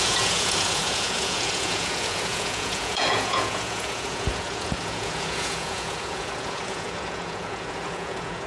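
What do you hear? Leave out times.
Spatula clicking and scraping against a nonstick frying pan of sizzling onion-tomato masala.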